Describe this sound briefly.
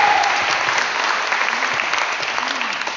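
Audience applauding.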